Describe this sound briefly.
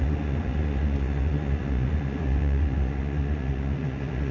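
Bombardier Q400's Pratt & Whitney PW150A turboprop engines and propellers running at low power, heard from inside the cabin as the airliner taxis after landing: a steady low drone with several held tones.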